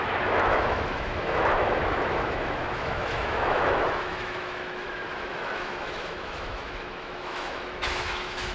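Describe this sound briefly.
Twin jet engines of an All Nippon Airways Boeing 767-300ER rolling down the runway.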